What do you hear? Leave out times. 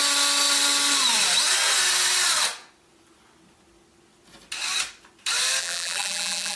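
DeWalt cordless drill with a 1/16-inch bit boring two small test holes through drywall to find where the wall stud ends. Short trigger blips.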